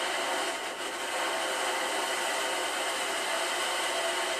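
Hurricane-force wind and driving rain, a steady rushing noise with no breaks.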